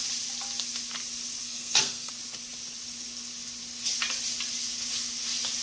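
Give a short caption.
Minced garlic sizzling in hot oil in an enamelled cast-iron Dutch oven as a wooden spoon stirs it, over a steady low hum.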